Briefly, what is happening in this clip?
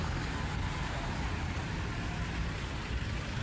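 Street traffic with vehicle engines running, heard as a steady low rumble.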